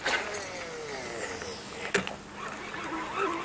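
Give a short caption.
Baitcasting reel.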